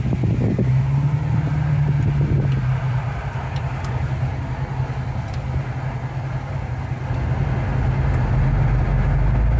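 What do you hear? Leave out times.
Vehicle engine and drivetrain droning low and steady as heard from inside the cab while crawling slowly along a rough dirt trail.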